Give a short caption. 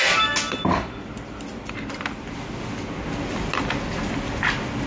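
Plastic clicks and rubbing from handling a Lightning OTG adapter, a wireless mouse's small USB receiver and the mouse.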